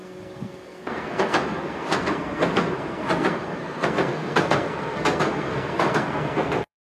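Fukui Railway low-floor tram running at speed over a steel girder river bridge: a steady rumble with the wheels clacking over rail joints, often in quick pairs. The sound starts about half a second in and cuts off abruptly near the end.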